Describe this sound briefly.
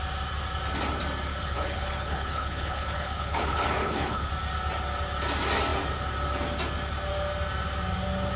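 Steady low mechanical drone of a large engine.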